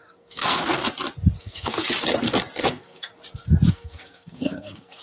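Velcro hook-and-loop fastening ripping apart as a white fabric panel is peeled off a softbox, in several crackly pulls, followed by softer fabric rustling and a couple of dull handling bumps.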